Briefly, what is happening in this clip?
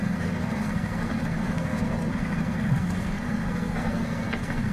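Tractor engine running steadily while the front loader carries a load of pine logs.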